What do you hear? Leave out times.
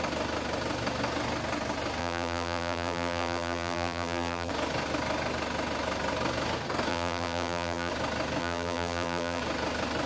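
Sonalika DI 750 tractor's diesel engine running steadily.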